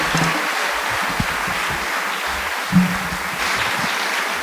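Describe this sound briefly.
Steady ambient noise of an open-air concert venue and its audience between songs, with a couple of faint high chirps or whistles early on.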